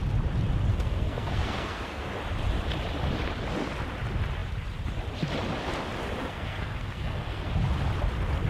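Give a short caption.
Small waves lapping and washing over rocks at the water's edge, with wind buffeting the microphone in a steady low rumble.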